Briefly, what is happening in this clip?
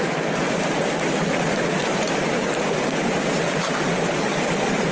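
Steady rush of flowing creek water, with a few sharp clicks and snaps scattered through.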